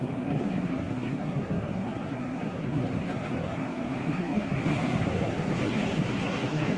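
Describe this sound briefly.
Ocean surf breaking and washing in a steady rush of whitewater, with wind on the microphone.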